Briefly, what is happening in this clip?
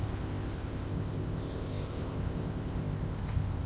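A motor vehicle's engine running close by as street traffic, a steady low hum.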